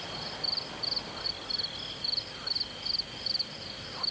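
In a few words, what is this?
cricket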